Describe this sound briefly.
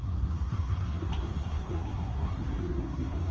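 Air-cooled Volkswagen Beetle and Kombi flat-four engines running at low speed as the cars drive past one after another, a steady low rumble.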